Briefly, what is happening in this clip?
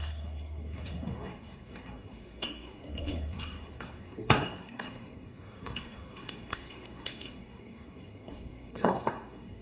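Metal spoons clinking and scraping on ceramic plates as people eat.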